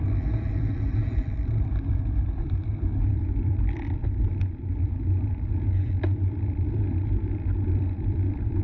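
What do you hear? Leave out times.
Steady, loud rumble of road and tyre vibration with some wind, picked up by a bike-mounted camera riding on a paved road, with scattered small clicks.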